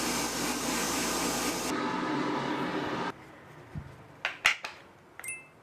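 Sandblasting cabinet blasting a plastic power-tool housing: a steady hiss of air and grit that cuts off about one and a half seconds in, with a lower steady noise running on for a moment longer. Then a few light clicks and knocks as the blasted plastic housing pieces are handled.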